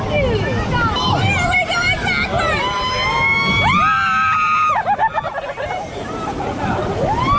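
Riders on a river-rapids raft screaming and shrieking without words, with long held cries about halfway through, over the steady rush and slosh of the water.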